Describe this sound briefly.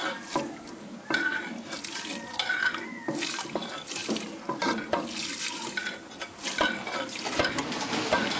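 Wooden spoon stirring semolina pearls in hot milk in a large aluminium pot: a steady swish of liquid with many irregular scrapes and knocks of the spoon against the pot.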